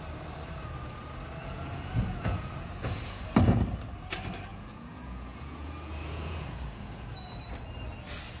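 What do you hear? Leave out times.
Garbage truck's diesel engine running as the truck pulls slowly away.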